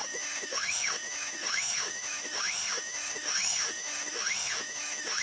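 Homemade dog-bark-deterrent sound cannon: a tweeter firing down a PVC pipe, driven by a tone generator at level 3.5. It blares a dense tangle of high tones that sweep rapidly up and down several times a second, over a shrill warbling whistle high above, without let-up.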